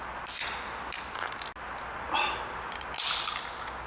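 A handful of short clicks and rustles, the loudest near the end, over a steady low hum.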